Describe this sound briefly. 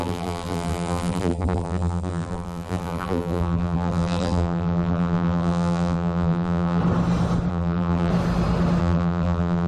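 Steady low hum of a Tobu electric commuter train standing at a platform, heard from the driver's cab, with a few faint clicks and knocks.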